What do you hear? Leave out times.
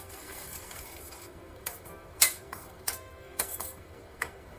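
Metal spatula stirring thick dal in a stainless steel pan.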